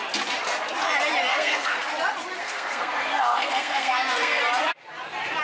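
Several people talking over one another, the mixed chatter of a busy street market. About four and a half seconds in, the sound cuts off abruptly and then comes back.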